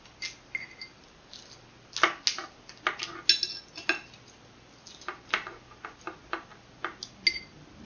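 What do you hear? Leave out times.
Boiled blue crab shell being broken and picked apart with a metal spoon and fork, with close-up chewing in between: a scattered run of sharp cracks and clicks.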